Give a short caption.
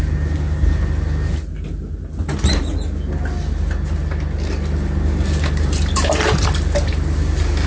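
Steady low machine hum throughout.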